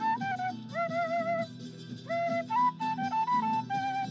A flute player from Chile performing by the canal to a playback track.
Sunny Sunday, summer has just started, after a humid midsummer night.
Recorded on a Sony PCM100